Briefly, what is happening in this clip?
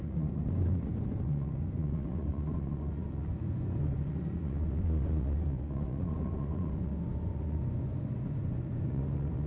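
Cummins ISL9 inline-six diesel engine of a 2010 NABI 40-foot transit bus, heard from the rear of the cabin, running under load.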